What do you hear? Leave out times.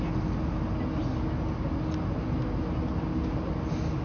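Alstom NS-16 metro train running between stations, heard from inside the driver's cab: a steady rumble of wheels on rail with a constant hum.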